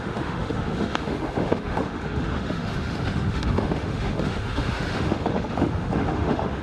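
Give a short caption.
Wind buffeting the microphone over the continuous rattle and knocks of a rigid, unsuspended electric bicycle jolting across rough grass.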